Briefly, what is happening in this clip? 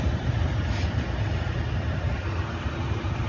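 Pickup truck engine idling, heard from inside the cab as a steady low rumble.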